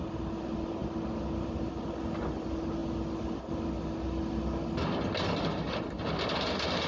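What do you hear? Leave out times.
JCB 3DX backhoe loader's diesel engine running steadily under load while its bucket digs into a pile of stones.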